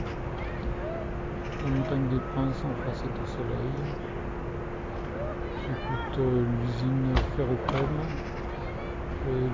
Sur un banc près de l'église d'Anglefort sonnerie de 18h, au loin un stade de skateboard et l'usine Ferropem .
France métropolitaine, France, 11 September 2019, 18:00